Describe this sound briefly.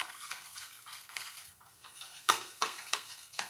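Wire whisk beating a yogurt and gram-flour mixture with added water in a plastic container.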